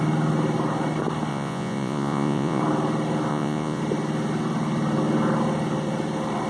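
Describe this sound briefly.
A steady low mechanical hum, like a motor running.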